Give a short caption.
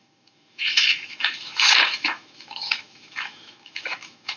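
Paper rustling and crinkling as a hardcover picture-book page is turned and flattened.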